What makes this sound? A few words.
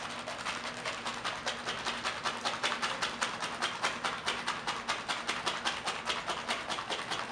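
plastic pouch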